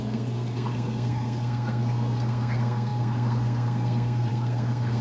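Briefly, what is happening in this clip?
Reef aquarium equipment running: a steady low hum from the pump, with water trickling and dripping.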